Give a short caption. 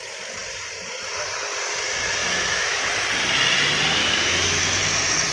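Road traffic: motorcycle and car engines and tyre noise, swelling and fading as vehicles pass.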